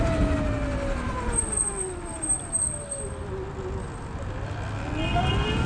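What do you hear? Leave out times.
Emergency vehicle siren in a slow wail.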